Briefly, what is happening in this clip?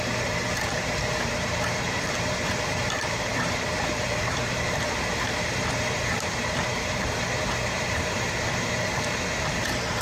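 A small electric motor running with a steady hum, with a few faint clicks.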